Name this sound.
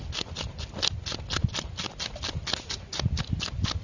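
fish scaling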